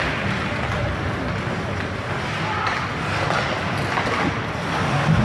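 Ice hockey play: a steady hiss of skates on the ice with a few sharp clacks of sticks and puck, and spectators' voices in the background.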